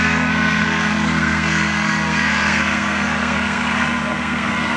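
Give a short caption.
Ultralight aircraft's engine and propeller at takeoff power, a steady, loud drone as the plane runs along the grass and lifts off.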